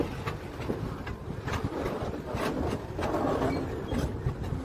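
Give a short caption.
Covered wagons of a slow-moving goods train rolling past close by, the wheels clicking and knocking irregularly over the rail joints over a steady rumble.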